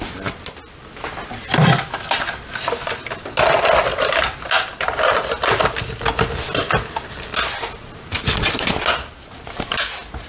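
Countertop blender jar jammed full of ice and bananas, grinding with irregular clacking and knocking as the ice chunks rattle against the jar and blades. The blender is struggling with the overpacked load.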